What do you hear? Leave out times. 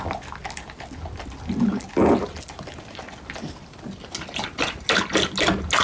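A poodle and a golden retriever eating from ceramic bowls: soft chewing, smacking and licking with small clicks against the bowls.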